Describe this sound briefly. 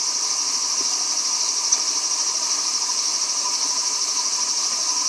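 Steady insect chorus: a continuous high-pitched drone that does not break or change, with a fainter wavering tone lower down and a few faint ticks.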